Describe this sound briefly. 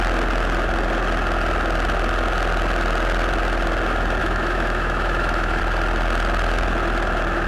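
Motorcycle engines idling at a stop.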